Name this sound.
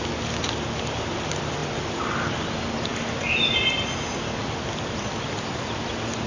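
bird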